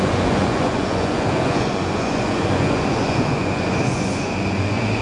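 JR East E235 series electric train pulling out and gathering speed past the platform. A steady high whine comes in about one and a half seconds in, and a low motor hum rises in pitch near the end as it accelerates.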